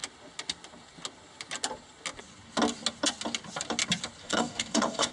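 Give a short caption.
Hand crank turning the chain-and-sprocket drive of a small bulldozer, a rapid, uneven clatter of clicks and rattles as the upper body rotates.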